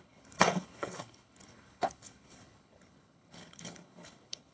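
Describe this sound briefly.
Clear plastic wrapping on small candles crinkling and rustling as they are handled, in irregular crackles.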